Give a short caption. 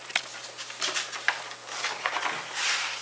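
A sheet of A4 paper being handled and folded by hand: soft rustling swishes as it is slid and creased, with a few small sharp taps.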